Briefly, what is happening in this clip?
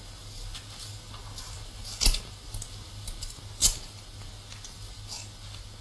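Scissors snipping through long hair, a few sharp snips spread irregularly apart over a steady low hum.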